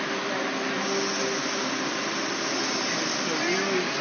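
Washington Metro Kawasaki 7000-series subway train pulling into the station and braking to a stop, with a high hiss from the wheels and brakes starting about a second in. Voices of waiting passengers carry on underneath.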